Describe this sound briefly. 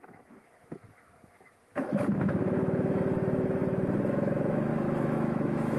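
Stiga Park 220 ride-on mower: a few clicks and knocks.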